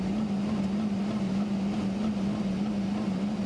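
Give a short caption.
Steady cockpit noise of a Boeing 747-400 moving on the ground after landing in rain: a constant low drone over a wash of noise.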